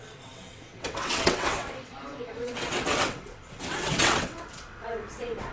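Three brief rustling swishes of paper and cardboard as a large photo mailer is handled, with faint low voices between them.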